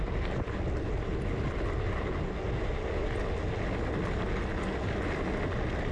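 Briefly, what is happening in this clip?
Steady rushing wind noise on the microphone of a camera riding along on a mountain bike.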